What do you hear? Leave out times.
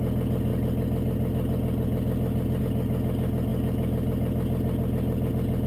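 Detroit Diesel 6-71 two-stroke diesel in a 1955 GM TDH-4512 bus idling steadily. It runs with only the exhaust manifold and a short 4-inch elbow in place of an exhaust system.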